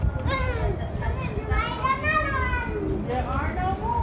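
A toddler's high-pitched, wordless vocalizing: short calls, the longest and loudest about two seconds in.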